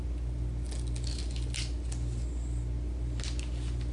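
Small wooden kit pieces handled and pressed together by hand: a few light clicks and taps, the sharpest near the middle and another late on, over a steady low hum.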